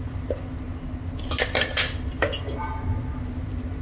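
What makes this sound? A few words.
spoon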